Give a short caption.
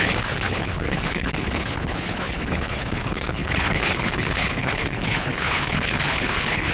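A motorcycle travelling at about 60 mph, its engine humming steadily under loud wind rush on the microphone.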